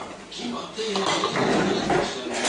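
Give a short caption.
Metal cutlery clinking against ceramic plates and dishes at a meal table: a few separate, sharp clinks.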